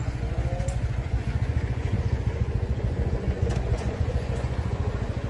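Street traffic: a steady, fluttering low engine rumble from a vehicle running close by, with a few faint clicks.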